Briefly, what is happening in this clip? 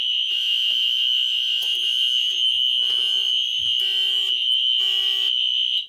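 A home-built fire alarm and suppression system's horns and sounders go off together as the manual-release heat detector trips and the panel goes straight into release.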